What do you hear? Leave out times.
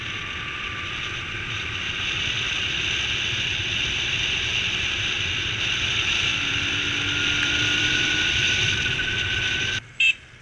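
Motorbike riding along a road, its engine running steadily under wind noise on the camera, with a faint whine slowly rising in pitch.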